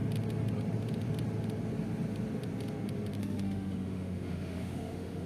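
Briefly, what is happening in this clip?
Steady engine and road noise heard from inside a moving car driving through town traffic, with passing motorcycles.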